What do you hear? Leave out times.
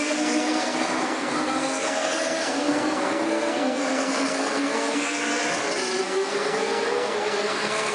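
Historic 1966–1984 Formula 1 cars racing, several high-revving engines overlapping. Their pitches climb and step as the cars accelerate and change gear.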